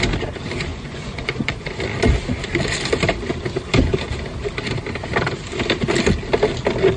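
Handling noises inside a car: rustling and scattered small clicks, with two sharper knocks about one and a half and three and a half seconds in, as someone leans about fitting fuzzy car accessories.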